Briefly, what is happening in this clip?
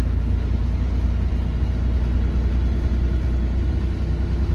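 Scania N113DRB double-decker bus's engine and drivetrain heard from inside the bus while it drives along, a steady low hum.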